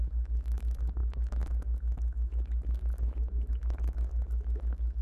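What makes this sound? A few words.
synthesized tone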